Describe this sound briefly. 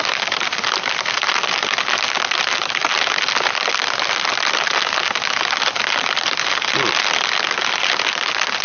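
Rain pattering steadily, mixed with close rustling of wet long grass and clothing.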